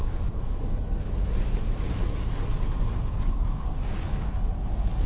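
Steady low rumbling drone with no distinct events.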